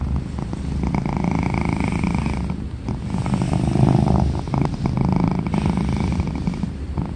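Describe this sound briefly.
Domestic cat purring steadily while being stroked.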